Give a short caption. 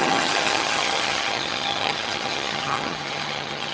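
Freefall airstream buffeting the microphone: a steady loud rush of wind.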